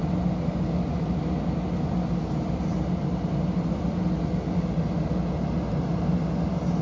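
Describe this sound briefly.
JCB backhoe loader's diesel engine running steadily as the machine works.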